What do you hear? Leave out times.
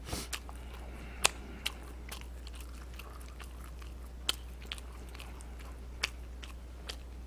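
Close-miked eating of crispy fried chicken: many sharp, irregular crunches of the batter between bites and chewing. A faint steady low hum runs underneath.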